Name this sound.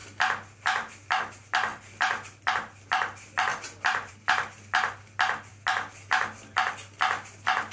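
ping pong ball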